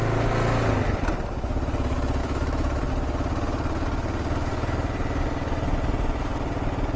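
Kawasaki KLR650 single-cylinder motorcycle engine running at low town speed, with wind noise over it. A steady low hum changes about a second in to a quicker pulsing engine note.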